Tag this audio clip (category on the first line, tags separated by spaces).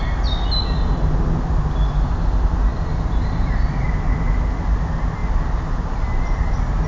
Soundscapes > Nature
meadow soundscape alice-holt-forest natural-soundscape raspberry-pi nature field-recording phenological-recording